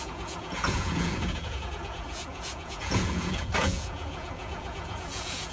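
1965 Clark Cortez motorhome's engine cranking on the starter without catching, with a few sharp knocks along the way. It is being cranked cold without the choke, which its owners later wonder is why it won't start by itself.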